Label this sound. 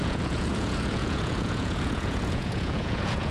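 go-kart engine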